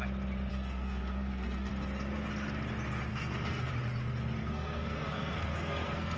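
Light truck's diesel engine running steadily under way, heard from inside the cab, its note changing about two and a half seconds in.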